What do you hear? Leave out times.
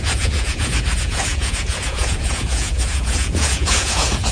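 Fingers scratching a cat's fur at the cheek and chin, making a faint, rapid rubbing of short repeated strokes.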